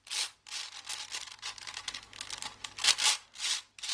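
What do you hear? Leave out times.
A V-Cube 7 Illusion, a 7x7 plastic twisty puzzle, being scrambled by hand.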